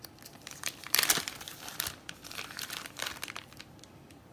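Clear plastic bag being pulled open and crinkled as a wax melt bar is slid out; irregular crackling, loudest about a second in, dying away near the end.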